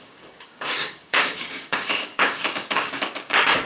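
Chalk writing on a blackboard: a run of short scratchy strokes, each starting with a sharp tap, beginning about a second in.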